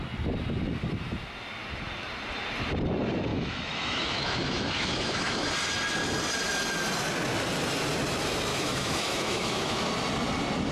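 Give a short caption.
Boeing 767's twin turbofan engines on landing approach, passing low overhead.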